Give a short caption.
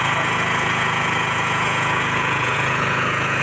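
Small petrol engine of a power weeder idling steadily.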